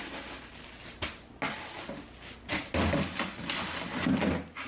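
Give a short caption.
Items being pulled out of a cardboard shipping box: irregular rustling, scraping and knocking of cardboard and a hard plastic mop bucket.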